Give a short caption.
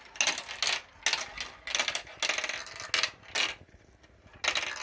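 Small balls rolling and clattering down a plastic marble-run tower: quick clicks as they drop onto chutes and curves, and rattling runs through the tubes and funnels.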